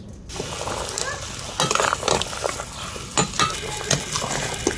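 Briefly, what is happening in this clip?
Food preparation.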